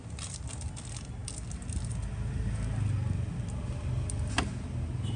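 Low rumble of road traffic that grows louder partway through, with light metallic clicks and rattles of Zippo lighters being handled, and one sharp click about four and a half seconds in.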